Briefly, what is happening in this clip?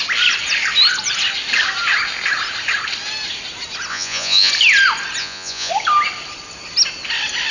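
Rainforest birds chirping and whistling.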